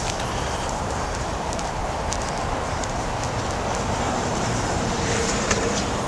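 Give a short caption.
Footsteps on pavement over a steady low rumble.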